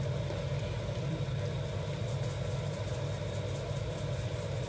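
A steady low mechanical hum with a faint hiss above it, unchanging throughout.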